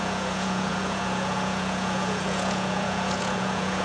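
Fire engine idling: a steady engine hum with a constant low tone that does not change.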